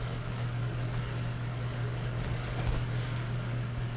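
A steady low hum with faint clicks and rustles of a dropper post's control cable being handled and pulled taut at its handlebar lever.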